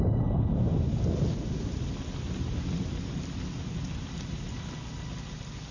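Thunder rumbling low and slowly dying away, over a steady hiss of rain.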